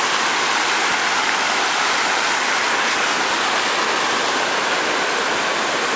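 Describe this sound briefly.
Steady rush of water from the flooded Pecos River running high in the rain.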